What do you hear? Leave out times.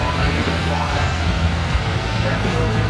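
A wave breaking in a wave pool, heard as an even wash over a steady low rumble, with indistinct voices underneath.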